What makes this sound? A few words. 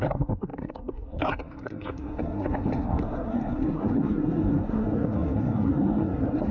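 water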